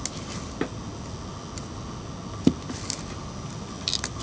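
Small clicks and taps of a screwdriver on the plastic housing of an LG B1300 mobile phone as its screws are tightened, over low room noise. The clicks are scattered and few, the loudest a little past halfway, with a quick run of faint high ticks near the end.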